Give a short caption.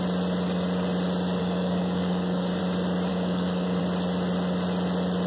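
Caterpillar 3406 inline-six turbocharged diesel generator set running loud and steady at a governed 1800 rpm, carrying a heavy load from a load bank, with a strong, even low hum.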